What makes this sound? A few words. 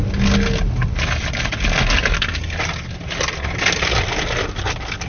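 rustling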